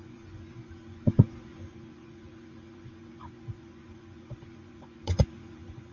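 Two quick double clicks, about four seconds apart, typical of a computer mouse, over a steady low electrical hum.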